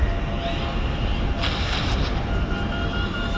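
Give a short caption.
Steady low rumble of the cruise ship Caribbean Princess under way, heard on an open deck with wind on the microphone.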